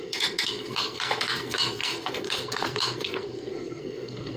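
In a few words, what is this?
spoon on bowl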